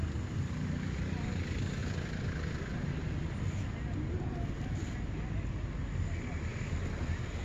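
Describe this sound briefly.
Steady din of heavy city street traffic: engines of queued cars and passing motorcycles, with people's voices in the background.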